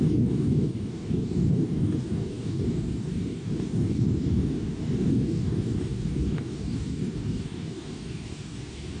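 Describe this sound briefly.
Thunder rolling in long, deep rumbles over steady rain.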